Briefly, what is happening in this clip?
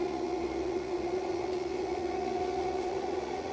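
London Underground 1972 Stock train running between stations, its traction motors whining steadily in several tones that climb slowly in pitch as it gathers speed.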